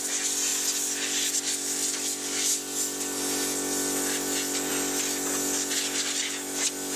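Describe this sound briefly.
Compressed air hissing hard from an air blow gun, blasting dust out of computer parts, the hiss swelling and easing as the trigger is worked. A steady hum runs underneath.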